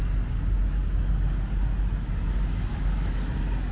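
City street traffic: motorbikes and three-wheeled auto-rickshaws passing close by, a steady low rumble of engines and tyres.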